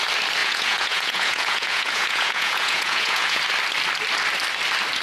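Audience applauding: many hands clapping at once, a dense crackle of claps that holds steady.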